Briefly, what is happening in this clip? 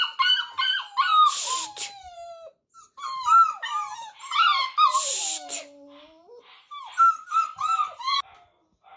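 English Springer Spaniel puppy crying in wavering, high whines and howls, bout after bout.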